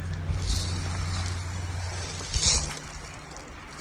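Kayak paddle strokes: soft water splashes twice, over a low steady rumble that fades after about two and a half seconds.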